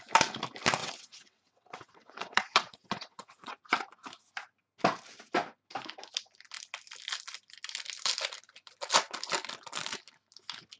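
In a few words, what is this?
card pack wrapper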